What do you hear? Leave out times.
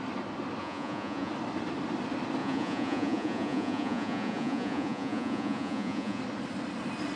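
Double-stack intermodal freight cars of a Norfolk Southern train rolling past, their steel wheels running steadily on the rails.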